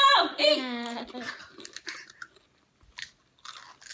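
People biting into and chewing Takis rolled tortilla chips: a scattering of small, crisp crunches. A voice is heard in the first second or so.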